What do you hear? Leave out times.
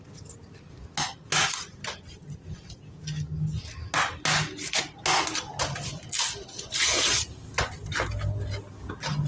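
Green husks being torn and stripped off fresh ears of corn by hand in short irregular rips.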